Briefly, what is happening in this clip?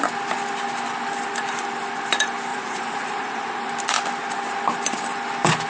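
Small plastic clicks and taps as a hand handles a plastic toy figure and loads a gummy candy onto its spring-launcher backpack, over a steady low hum.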